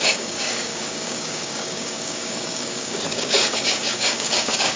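Chicken birria tacos frying faintly on a hot plate that is not yet turned up: a low steady sizzle, with a scattering of crackles that picks up about three and a half seconds in.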